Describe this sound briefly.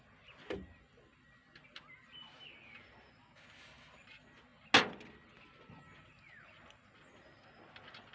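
Scattered clicks and knocks from hands and a tool working on a wiring connector in a backhoe's engine bay.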